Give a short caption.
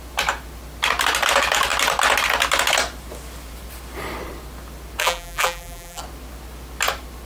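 Typing on a computer keyboard: bursts of rapid keystrokes with pauses between them.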